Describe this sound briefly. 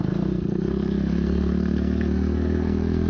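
Motorcycle engine running under way.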